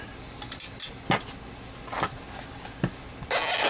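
A small metal cigarette tin clicking and knocking against the inside of a stainless steel camp pot as it is lifted out, several separate sharp clinks, then a short scraping rustle near the end.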